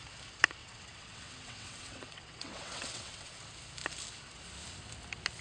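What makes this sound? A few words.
grass rustling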